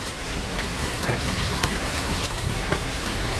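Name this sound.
rain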